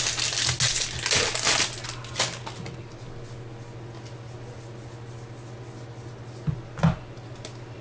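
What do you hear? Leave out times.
Foil wrappers of jumbo trading-card packs crinkling and tearing as a hobby box is emptied and the packs are torn open by hand.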